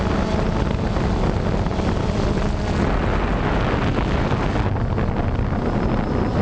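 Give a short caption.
Quadcopter drone's electric motors and propellers buzzing steadily, heard from the camera mounted on it, with wind rushing over the microphone.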